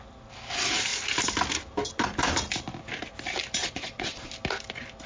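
Lentils pouring from a plastic colander into a stainless steel pot. A rattling rush about half a second in gives way to scattered sharp clicks as the last lentils drop onto the metal.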